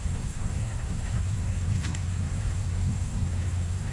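Steady outdoor background: a constant low hum with a thin, steady high-pitched whine over it, and a few faint clicks.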